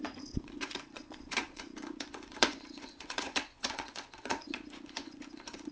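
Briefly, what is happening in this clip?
Cat's claws scratching and tapping at the sisal rope of a cat-tree post in a quick run of clicks and scrapes.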